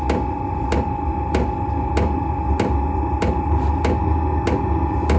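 Silvel 8 kW diesel heater's fuel dosing pump ticking evenly, about one and a half clicks a second, as it feeds fuel during startup. Under it runs a steady hum with a low rumble.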